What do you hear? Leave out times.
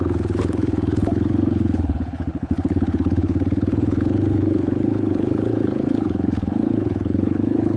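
A few sharp clicks.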